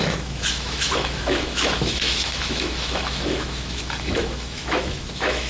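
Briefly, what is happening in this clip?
Toothbrushes scrubbed against teeth by three players, short irregular scratchy strokes of varying pitch as a composed piece.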